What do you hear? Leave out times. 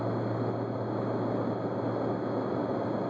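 Steady cabin noise of an airplane in flight: an even rushing drone with a constant low hum underneath.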